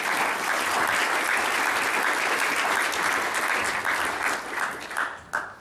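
Audience applauding. The clapping is dense, then thins to a few last claps and stops shortly before the end.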